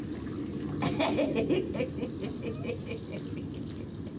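Swimming-pool water splashing and sloshing, with a quick, rhythmic run of short sounds, about six a second, starting about a second in and lasting under two seconds.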